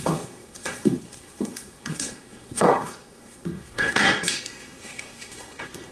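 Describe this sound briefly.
A cleaver chopping an onion on a wooden chopping block.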